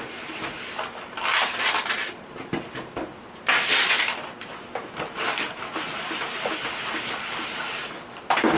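Clothes iron sliding and pressing over parchment paper on a perler bead panel: a rustling, scraping paper noise with a sharp knock about three and a half seconds in and a steadier scraping stretch after it.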